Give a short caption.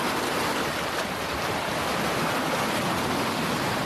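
Red Sea waves washing onto a rocky shore.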